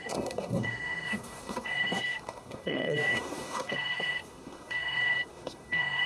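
Car's dashboard warning chime beeping about once a second, each beep about half a second long, eight times, with a few handling clicks and a brief rustle about three seconds in.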